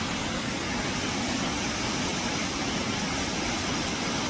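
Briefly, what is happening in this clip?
Mountain-stream waterfall pouring into a rock pool.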